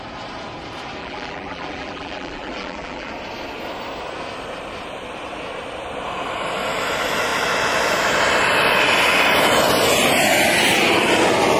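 SW190 model turbine engine of a 2.6 m L-39 RC jet in flight overhead, a steady jet whine and rush. It grows louder from about halfway and is loudest over the last few seconds.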